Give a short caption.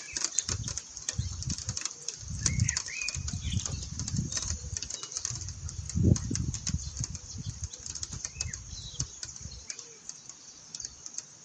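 Stormy outdoor ambience: a steady high hiss with irregular low rumbles coming and going, and birds chirping briefly now and then.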